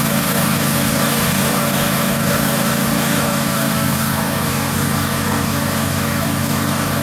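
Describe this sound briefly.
Engine of a remote-controlled tracked slope mower running steadily as the machine drives over grass.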